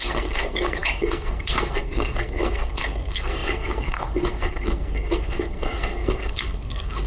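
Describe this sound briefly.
Close-miked chewing and crunching of mouthfuls of spicy papaya salad with rice noodles and fresh leucaena seeds.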